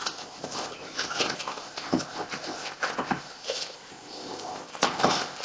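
A cardboard product box being opened and unpacked by hand, with light scrapes, taps and rustles of card and plastic, and a louder knock about five seconds in.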